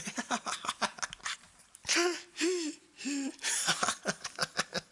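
A man laughing: quick breathy bursts, then three longer voiced 'ha's about two seconds in, then more quick bursts.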